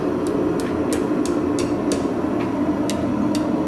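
Light, quick hand-hammer taps on a red-hot half-inch steel bar against the anvil, about three or four a second, as its tapered end is rolled into a scroll. A steady hum runs underneath.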